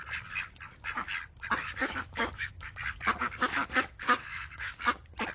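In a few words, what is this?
ducks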